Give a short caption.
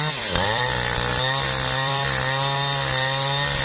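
Jonsered chainsaw ripping lengthwise through a jackfruit log at high throttle.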